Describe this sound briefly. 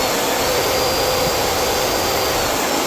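Workshop machine running steadily.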